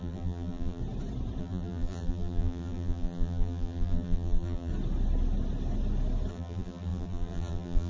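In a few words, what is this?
siren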